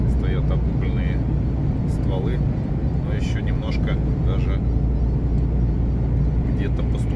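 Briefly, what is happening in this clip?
Truck cab interior while cruising on a highway: the diesel engine and tyres give a steady low drone.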